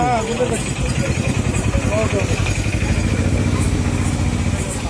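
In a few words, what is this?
engine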